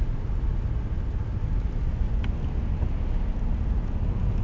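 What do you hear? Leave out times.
Steady low rumble of a car's road and engine noise heard inside the cabin while driving on wet pavement.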